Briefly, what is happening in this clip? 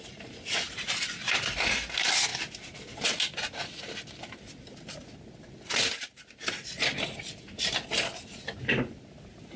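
Paper slicing against a freshly sharpened VG10 chef knife edge, testing its sharpness: irregular rustles, short cutting and tearing sounds, and handling clicks.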